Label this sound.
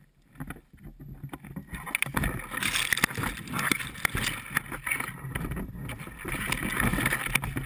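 rustling undergrowth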